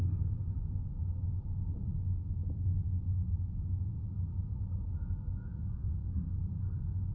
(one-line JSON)
{"title": "Galeliai, Lithuania, abandoned watertower", "date": "2019-12-29 15:30:00", "description": "contact microphones on the base of abandoned metallic water tower - a relict from soviet times. another one to my collection:)", "latitude": "55.56", "longitude": "25.54", "altitude": "95", "timezone": "Europe/Vilnius"}